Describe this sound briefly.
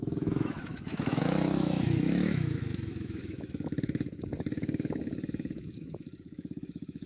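A 1980 Honda XR500R dirt bike's single-cylinder four-stroke engine revving up and down as it is ridden around, swelling and fading several times.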